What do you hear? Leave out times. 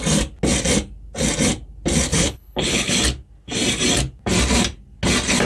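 Hand sanding of a rusty steel hammer head with abrasive paper.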